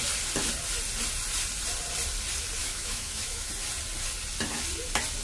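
Ginger-garlic paste frying with chopped tomatoes, onions and cashews in a pan: a steady sizzle, with a steel spatula stirring and scraping the mix around.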